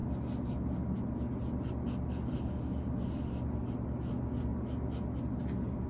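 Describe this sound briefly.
Pencil drawing on sketchbook paper: many short, irregular scratchy strokes of the graphite tip, over a steady low hum.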